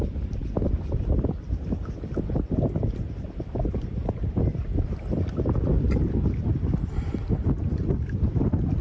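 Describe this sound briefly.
Wind buffeting the microphone.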